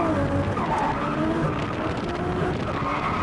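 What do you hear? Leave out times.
Nissan Skyline R33's turbocharged RB25DET straight-six heard from inside the cabin while drifting. The revs climb and drop back again and again, and the tyres squeal and skid through the slides.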